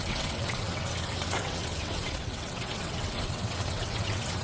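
Battered shrimp deep-frying in hot oil: a steady sizzle with small crackles now and then.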